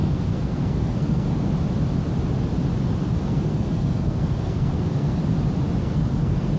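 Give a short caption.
Steady pink noise: an even, unbroken rush weighted toward the deep end, with no changes.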